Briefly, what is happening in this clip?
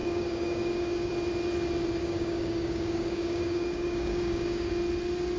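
TBS Discovery Pro quadcopter's electric motors and Graupner propellers whining steadily in flight, the pitch wavering slightly with throttle, as picked up by the camera mounted on the craft.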